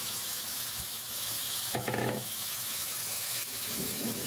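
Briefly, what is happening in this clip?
Aubergine pieces sizzling in hot masala in a wok, a steady hiss of frying. A spatula stirs and turns them.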